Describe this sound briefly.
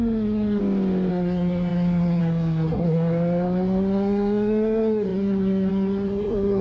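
BMW superbike's engine running hard, its pitch climbing and falling several times as the throttle is opened and rolled off.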